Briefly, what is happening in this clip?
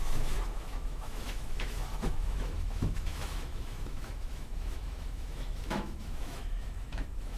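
A pit bull puppy and a bullmastiff puppy scuffling in play on carpet, with scattered bumps, paw steps and clicks.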